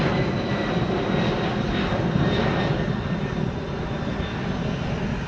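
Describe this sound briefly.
A Boeing 757's two jet engines at climb-out power as the airliner passes overhead after takeoff.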